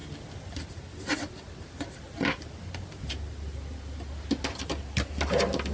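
Soft rustling and small taps of hands tying lace ribbon and a sprig of greenery around a wooden cutting board, with one sharp tap about a third of the way in. Near the end comes a quick run of clicks and knocks as a pair of scissors is picked up from the table.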